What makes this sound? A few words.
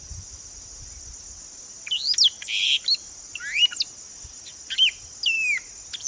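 songbird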